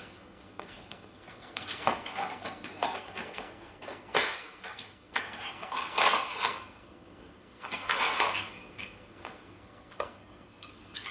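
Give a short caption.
Small hard plastic parts and a cardboard box being handled: irregular clicks, clatters and scraping rustles as a drone's wall charger and batteries are taken out of their packaging.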